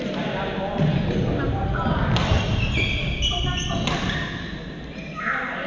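Reverberant indoor badminton hall: background chatter of players across several courts, sharp racket hits on the shuttlecock (the clearest about two and a half and four seconds in), and a few short high squeaks.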